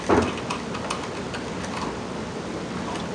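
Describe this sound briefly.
Irregular small metal clicks, clinks and scrapes of hand tools, pliers and a screwdriver, working the wires and terminal screws of an electrical outlet.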